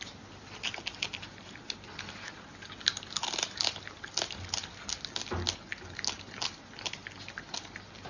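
A raccoon chewing and crunching popcorn, with quiet, irregular crunches and clicks.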